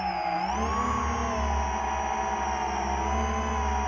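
A 10-inch FPV quadcopter's iFlight XING 2814 1100KV motors and HQProp three-blade props whining in flight. The pitch dips briefly, rises again about a second in with the throttle, then holds steady.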